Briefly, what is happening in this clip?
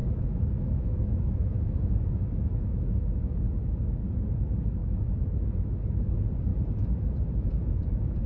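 Car cruising at highway speed, heard from inside the cabin: a steady low rumble of engine, tyre and road noise.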